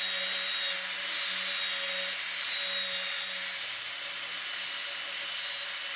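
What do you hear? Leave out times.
Electric drill clamped in a bench vise, spinning a nonwoven abrasive wheel against a steel sickle blade to polish it. A few light clicks come first.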